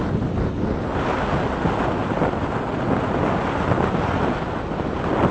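Strong wind buffeting the camera microphone, with waves washing on the shore beneath it; the wind noise swells a little from about a second in until near the end.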